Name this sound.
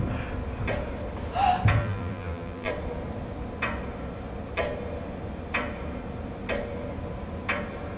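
clock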